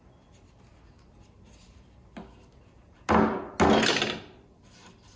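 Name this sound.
knock on wood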